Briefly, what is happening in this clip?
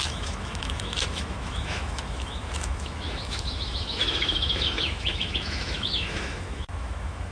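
Small songbirds chirping and trilling in short phrases, over a low steady background rumble.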